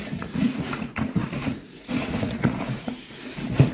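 Hands kneading and squeezing a thick, moist chicken-and-lentil shami kebab mixture in a plastic bowl, working in cornflour: soft, irregular squishing and squelching, with one louder squelch shortly before the end.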